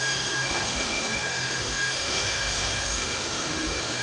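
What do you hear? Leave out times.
Electric RC stadium trucks with 13.5-turn brushless motors racing, a steady high whine of motors and gears over a constant rush of noise.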